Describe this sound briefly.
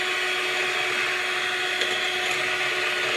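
Electric hand mixer running steadily, its beaters whipping fresh cream and sugar as the cream thickens.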